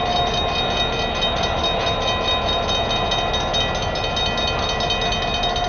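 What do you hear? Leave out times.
EMD GP9 diesel-electric locomotive, its 16-cylinder two-stroke 567 engine running steadily while switching freight cars: a low drone with a steady whine on top.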